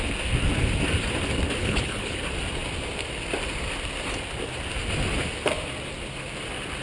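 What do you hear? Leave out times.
Mountain bike riding over a dry, rocky dirt trail: tyres crunching and the bike rattling, with wind rushing over a helmet-mounted camera's microphone and a few sharper knocks.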